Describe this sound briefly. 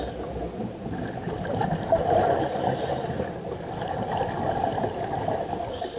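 A scuba diver breathing through a regulator, heard underwater.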